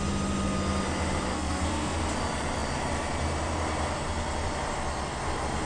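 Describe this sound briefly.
Tatra 813's air-cooled V12 diesel and drivetrain running under way, heard loud from inside the cab.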